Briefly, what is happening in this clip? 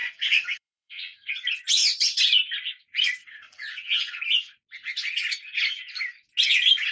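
Red-whiskered bulbul (jambul) calling with clear 'keke' calls during a wing display.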